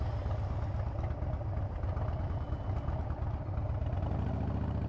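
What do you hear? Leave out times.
Harley-Davidson motorcycle engine running as the bike is ridden.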